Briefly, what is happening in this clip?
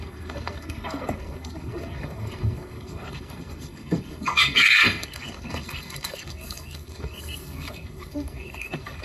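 Coturnix quail calling softly.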